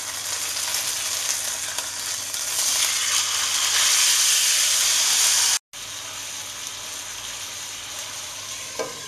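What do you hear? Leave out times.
Chicken thigh frying skin side down in a nonstick wok: a steady sizzle that grows louder, with metal tongs moving the pieces in the pan.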